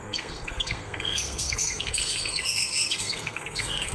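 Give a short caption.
Several white Java sparrows chirping.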